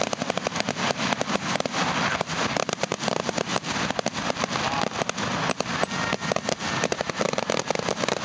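Fireworks display: a rapid, continuous barrage of aerial shell bursts and crackling, the bangs coming many to the second and overlapping.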